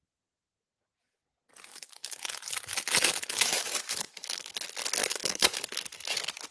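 Clear plastic wrapper of a Panini Prizm Draft Picks hanger pack of trading cards being torn open and crinkled by hand. It starts about one and a half seconds in and runs for about five seconds as a dense crackling, then stops.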